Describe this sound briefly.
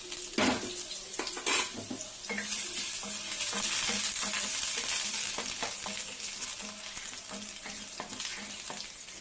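Chopped garlic sizzling as it is tipped into hot oil in a frying pan and stirred with a wooden spatula.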